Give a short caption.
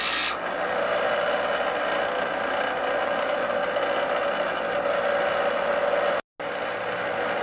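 Baldor bench grinder running steadily with a constant motor hum and wheel whine.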